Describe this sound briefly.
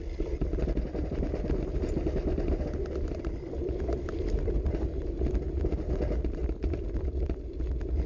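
Bullitt cargo bike rattling and clattering as it rides fast down a rough dirt trail, with many short knocks from the frame. Wind rumbles heavily on the bike-mounted camera's microphone.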